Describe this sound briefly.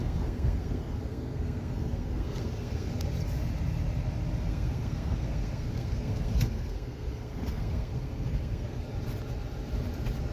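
Jeep driving slowly over a snowy dirt trail.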